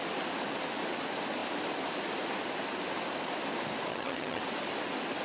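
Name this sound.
rushing water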